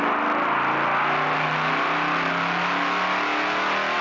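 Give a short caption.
V8 engine running on a test stand through tube headers and open exhaust pipes, holding a steady speed with its pitch wavering slightly up and down.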